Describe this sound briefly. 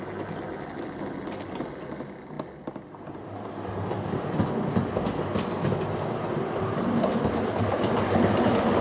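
Model trains running on a layout's track, the wheels and motors making a steady rattling run.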